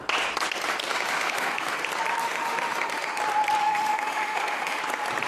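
Theatre audience applauding, starting all at once and holding steady. A single steady high tone sounds over the clapping from about one and a half seconds in.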